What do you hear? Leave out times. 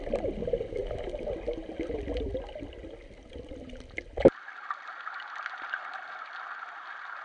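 Water heard through a submerged camera: a muffled, gurgling and bubbling rush that changes abruptly several times as the clips change.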